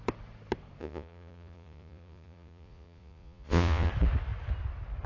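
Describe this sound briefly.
A 10-go (about 30 cm) aerial firework shell with rising effects. First about a dozen sharp pops come one after another as it climbs.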